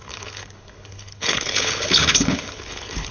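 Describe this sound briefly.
Clear plastic packaging bags crinkling and rustling as they are handled, in irregular bursts with a few louder, sharper crackles.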